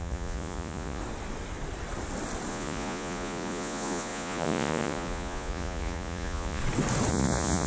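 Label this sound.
surf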